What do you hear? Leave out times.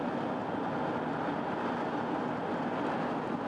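Steady road and wind noise of a vehicle travelling at highway speed, heard from inside it, with three short clicks along the way.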